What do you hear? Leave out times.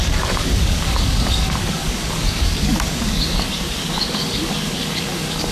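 Outdoor ambience: a low, uneven rumble with faint, scattered bird chirps and a few light clicks.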